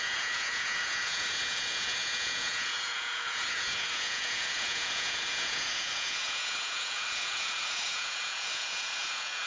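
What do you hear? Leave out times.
Handheld hair dryer blowing hot air over a circuit board to dry off flux remover: a loud, steady rush of air with a high motor whine, its tone shifting slightly a couple of times as it is moved about.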